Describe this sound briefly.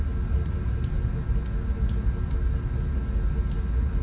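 Light, irregularly spaced ticks of a stylus tapping on a tablet screen while handwriting, about seven of them, over a steady low hum.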